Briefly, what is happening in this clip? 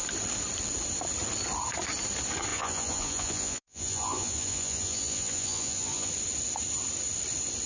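Steady high-pitched drone of insects.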